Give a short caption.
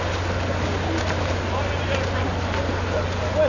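Scattered shouts and calls from water polo players and spectators over a steady low hum.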